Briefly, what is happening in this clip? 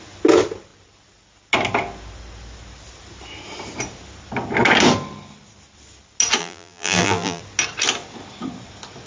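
Sharp metal clanks and clicks as tool holders are unlocked, lifted off and dropped onto a lathe's quick-change toolpost and the toolpost handle is worked.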